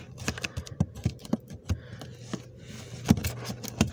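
Fingers tapping and scratching at a large cardboard box sealed with packing tape: irregular clicks and scrapes, with one sharper click about three seconds in.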